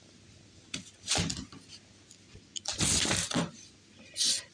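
Handling and rustling noise: a click, then several short scraping rustles, the loudest about three seconds in.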